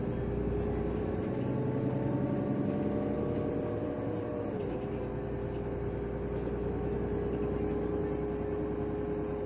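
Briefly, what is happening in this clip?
Inside a Mercedes-Benz O 530 Citaro city bus: the OM 906 hLA inline-six turbodiesel running under way with road and tyre noise.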